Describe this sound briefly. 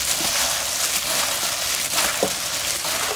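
Plastic-gloved hands tossing and squeezing a shredded watermelon-rind salad in a steel bowl.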